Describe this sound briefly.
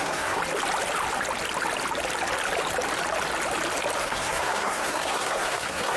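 Underwater ambience: a steady, even rush of water noise.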